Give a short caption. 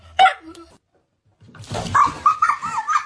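A puppy barking in short, sharp yips.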